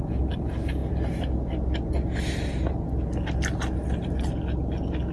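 A person chewing a mouthful of burger with the mouth closed: soft, irregular smacking clicks over a steady low hum.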